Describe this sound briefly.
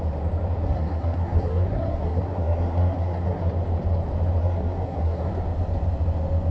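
Diesel engine of heavy earthmoving machinery running steadily under load, a deep, even drone with no pauses.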